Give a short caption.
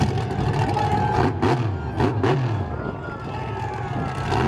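Monster truck engine revving hard, its pitch repeatedly climbing and falling as the throttle is opened and lifted, with several short lulls between bursts.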